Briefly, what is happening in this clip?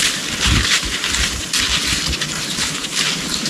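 Sliding snowshoes crunching and scraping through snow in an uneven walking rhythm, with a low rumble underneath.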